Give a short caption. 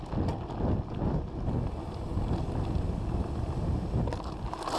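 Mountain bike riding fast down a dirt singletrack: tyres rolling and skidding on dirt, the bike rattling over roots and bumps, and wind buffeting the bike-mounted camera's microphone.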